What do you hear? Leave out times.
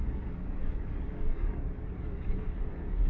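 A car driving on an open asphalt road: the low, continuous rumble of the engine and tyres.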